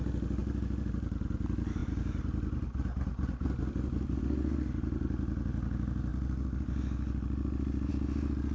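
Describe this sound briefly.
Harley-Davidson V-Rod's liquid-cooled V-twin running steadily at low revs as the motorcycle rolls slowly along.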